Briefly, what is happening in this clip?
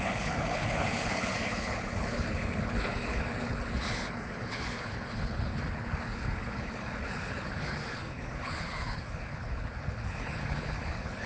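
John Deere 9470R four-wheel-drive tractor's diesel engine running under load as it pulls a loaded earthmoving scraper through soil.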